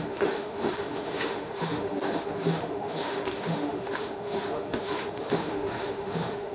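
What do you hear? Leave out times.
Black sesame seeds being dry-roasted and stirred in a pan: a continuous scraping and rustling through the seeds, with many small sharp crackles as the seeds begin to pop. A steady low hum runs underneath.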